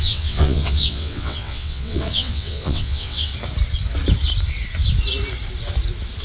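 Small birds chirping over and over in short notes, over a low rumble.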